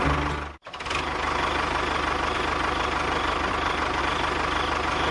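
Tractor engine running steadily with an even, rapid beat; it breaks off abruptly about half a second in and resumes at once. Near the end a short rising whine comes in.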